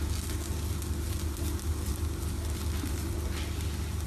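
Shallots, garlic, ginger, green chillies and spice powders sizzling steadily in coconut oil in a frying pan while being stirred with a wooden spatula, with scattered light crackles. The masala is fried through.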